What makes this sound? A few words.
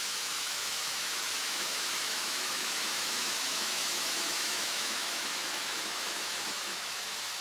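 hiss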